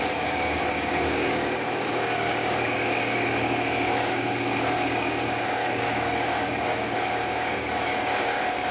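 Clarke mill drill running at 2100 RPM while a two-flute end mill cuts a slot in aluminium: a steady motor and spindle whine over the noisy chatter of the cutter in the metal. The sound falls off slightly near the end.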